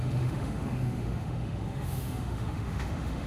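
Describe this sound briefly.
Steady low rumble of a container tractor unit's diesel engine idling close by, mixed with passing street traffic.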